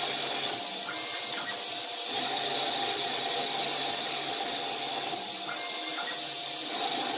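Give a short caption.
CNC-converted Grizzly G0602 metal lathe turning a pulley blank, with the cutting tool shearing off stringy chips over the running spindle.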